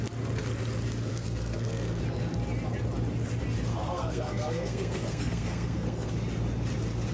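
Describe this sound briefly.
A loud, steady low machine hum that does not change.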